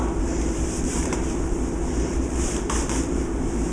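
Steady low hum of room background noise, with two faint, soft rustles about a second and three seconds in as a compression sock is worked onto a foot.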